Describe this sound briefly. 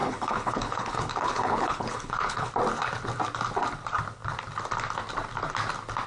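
Spoons stirring and scraping thickening slime in small plastic cups: a rapid, irregular run of small clicks and taps.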